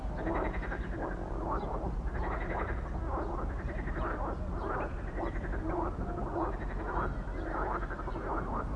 Poznan, Strzeszyn Grecki neighborhood, Homera Street - frogs and soccer match
forgs in artificial pond near a school. kids having a break between classes. some construction nearby. (sony d50)
Poznań, Poland, April 2018